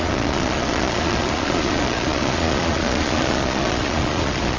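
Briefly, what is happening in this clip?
Steady rush of water churned up by the cruise ship Costa Mediterranea passing close by, with wind on the microphone.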